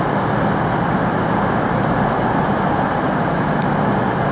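Steady railway-station background noise: an even rushing with a low hum under it, and a couple of faint short clicks near the end.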